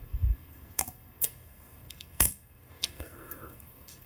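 Handling noises from a small retractable tape measure and the keyring on its case as the tape is lifted off a T-shirt and held up to be read: a handful of short, sharp clicks and taps, the loudest about two and a half seconds in, with a soft thump near the start and light rustling.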